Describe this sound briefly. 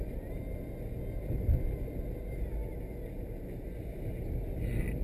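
Car-interior driving noise picked up by a windscreen dashcam: a steady low rumble of engine and tyres on asphalt, with a few brief bumps along the way.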